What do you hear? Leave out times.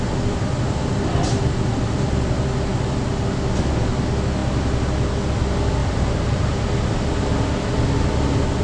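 Cabin sound of a 2009 New Flyer D40LFR transit bus under way: the Cummins ISL diesel engine drones steadily over road noise.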